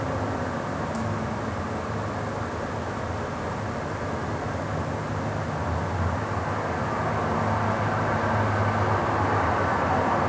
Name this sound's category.
Soundscapes > Urban